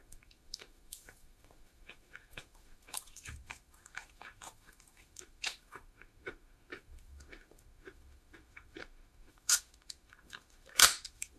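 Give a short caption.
Close-miked chewing and biting of crispy fried chicken: wet mouth sounds and crackling crunches of the fried coating.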